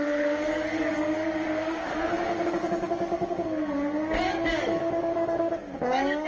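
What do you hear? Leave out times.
BMW E30's M20 straight-six revving hard over and over, its pitch climbing and dropping, with long steady holds at high revs, as the rear tyres spin and squeal on the paving.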